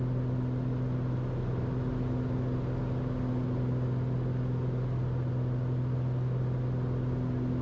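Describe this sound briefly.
Beechcraft B60 Duke's twin turbocharged six-cylinder piston engines and propellers droning steadily at a constant power setting, one deep even tone with a higher tone above it.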